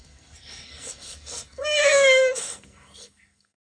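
A domestic cat meowing once about two seconds in: a single long call, falling slightly in pitch.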